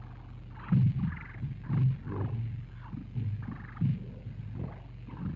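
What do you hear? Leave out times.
Muffled, low-pitched voice fragments from an old magnetic tape recording, too indistinct for any words to be made out, coming in short irregular bursts over a steady low hum.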